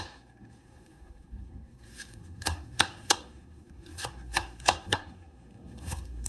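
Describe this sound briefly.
Kitchen knife dicing peeled potatoes on a wooden cutting board.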